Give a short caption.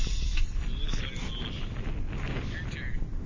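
Men's voices calling out and laughing, unclear, over a low wind rumble on the microphone.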